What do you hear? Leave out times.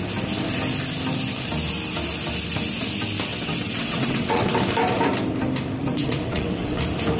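Mountain bike rear wheel spinning fast on a Shimano Alivio drivetrain: the chain running over the cassette and through the rear derailleur with a steady whir and fine ticking.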